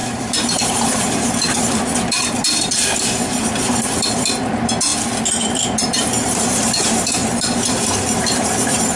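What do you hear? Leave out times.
Metal wire whisk stirring and clicking against the sides of a stainless steel saucepan as cornstarch slurry is whisked into boiling sauce to thicken it, with the sauce bubbling underneath.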